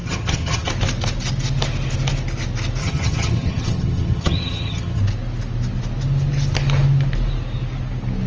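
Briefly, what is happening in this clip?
Small handling sounds of an iPhone 5 being taken apart by hand.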